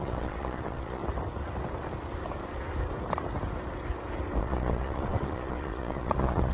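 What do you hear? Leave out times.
Wind buffeting the microphone of a moving Zero 10 electric scooter, over the rumble of its tyres rolling on a sand-strewn concrete path, rising and falling in gusts.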